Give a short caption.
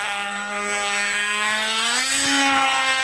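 Radio-controlled model airplane's motor buzzing in flight.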